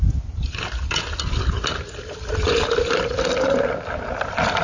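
Horchata poured from a large plastic container into a glass pitcher full of ice: a stream of liquid splashing onto the ice, with a few sharp clicks of ice cubes early on and a tone that rises slightly in the middle as the pitcher fills.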